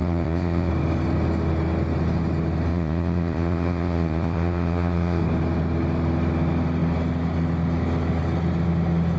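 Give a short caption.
Piper Warrior's four-cylinder Lycoming engine and propeller heard from inside the cockpit, running steadily at low power.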